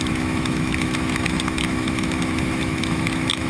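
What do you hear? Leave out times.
Supermoto motorcycle cruising steadily at highway speed in the rain: an even engine note under wind rush and wet-road noise.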